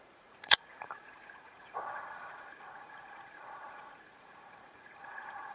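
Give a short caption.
Muffled underwater sound in a swimming pool.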